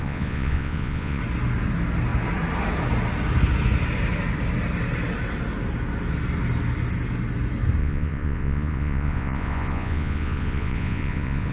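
Steady low rumble of road traffic, swelling a little about three and a half seconds in.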